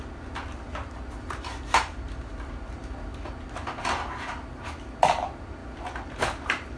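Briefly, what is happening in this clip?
Scattered clicks and knocks of a replica pulse rifle's parts being handled and taken apart.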